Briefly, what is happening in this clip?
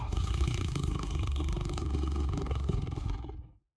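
Tiger roaring.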